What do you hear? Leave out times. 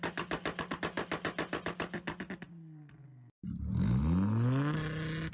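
Tuned VW 2.5L inline-five engine revving through its exhaust and holding against a two-step launch-control limiter, with a rapid, even crackle of exhaust pops, in several cut-together clips.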